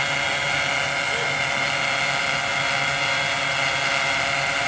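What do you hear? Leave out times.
Tarot FY680Pro hexacopter's six NTM 3536 910kv brushless motors and APC 12x3.8 propellers whirring steadily in a hover, a constant multi-tone whine.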